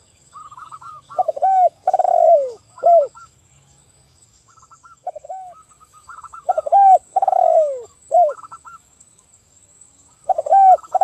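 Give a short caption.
A spotted dove and a zebra dove cooing together.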